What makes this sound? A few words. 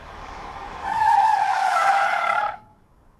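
car tyres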